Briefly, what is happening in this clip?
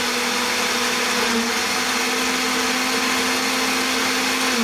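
Ninja countertop blender motor running at high speed, puréeing red and green bell peppers with garlic.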